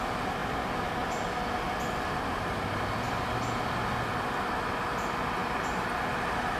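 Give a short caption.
MBTA commuter train rolling slowly into a station, its diesel locomotive giving a steady drone with a few faint, scattered ticks.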